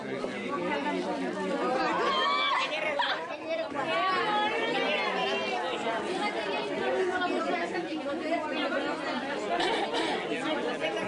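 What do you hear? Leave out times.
Many guests at a dinner table talking at once: a steady, unbroken chatter of overlapping voices.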